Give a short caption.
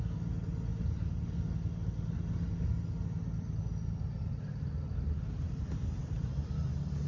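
Diesel engine and drivetrain of a VDL SB200 Wright Pulsar single-decker bus, heard from inside the cabin as the bus drives along: a steady low drone. The bus has a blown exhaust.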